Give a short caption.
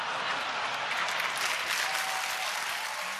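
An audience applauding and laughing at a joke.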